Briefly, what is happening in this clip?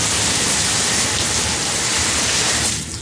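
Garden hose spray nozzle spraying water onto catfish hung from a tree, rinsing them down as they bleed from their cut tails.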